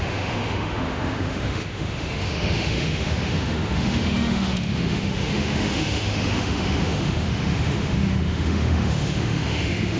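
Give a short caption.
Steady road traffic.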